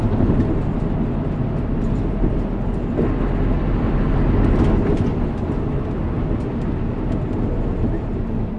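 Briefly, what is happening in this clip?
Mitsubishi Fuso Aerostar PKG-MP35UM city bus with a manual gearbox, heard from inside: the diesel engine runs at low speed with road and body noise.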